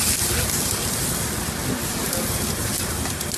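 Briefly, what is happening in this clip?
Zucchini planks sizzling on a gas grill's grates as they are basted with a brush, over a steady low rumble.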